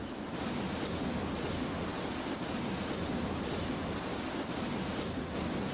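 Steady rushing wind: an even, unbroken noise with no separate events.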